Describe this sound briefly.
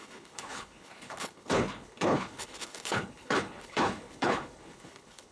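Sharp knocks of a tool striking the cabin's wooden post and beam.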